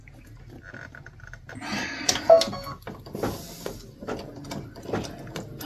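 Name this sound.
embroidery machine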